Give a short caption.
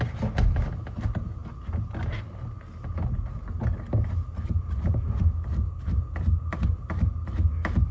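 Scattered light clicks, taps and clinks of hands threading a flare nut onto a copper refrigerant line and handling foam pipe insulation.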